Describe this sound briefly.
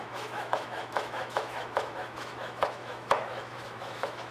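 Chef's knife chopping dried fruit (figs and apricots) on a plastic cutting board.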